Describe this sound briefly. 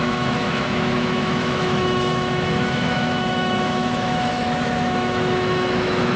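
Self-propelled forage harvester chopping maize, with its engine and chopper giving a steady drone and several steady whining tones.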